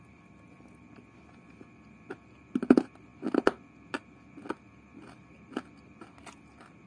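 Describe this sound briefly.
Close-up eating sounds of someone chewing a mouthful of rice with his hands: scattered wet clicks and smacks.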